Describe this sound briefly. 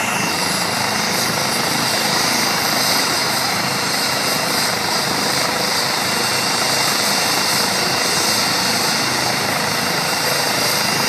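Twin-turbine Eurocopter EC135 rescue helicopter running on the ground with its rotor turning.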